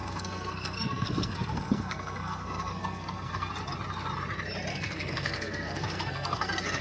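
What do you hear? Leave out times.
An engine running steadily at an even speed, with a constant low hum under a rattly mid-range noise.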